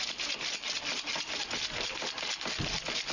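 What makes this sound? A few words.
banknotes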